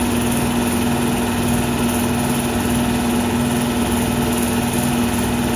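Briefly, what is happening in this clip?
16mm film projector running: a steady mechanical whirr with a constant hum and a faint, even flutter underneath.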